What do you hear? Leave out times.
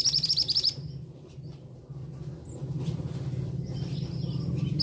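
Male scarlet minivet calling.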